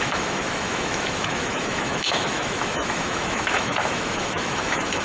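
A few sharp clicks, the loudest about two seconds in and two more close together near the end: AC manifold gauge hose quick-couplers snapping onto the truck's air-conditioning service ports.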